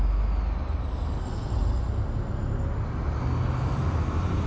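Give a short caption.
Road traffic running steadily past on a busy city street.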